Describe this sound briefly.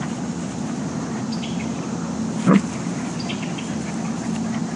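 Eight-week-old puppies play-fighting, mostly quiet, with a few brief puppy sounds scattered through.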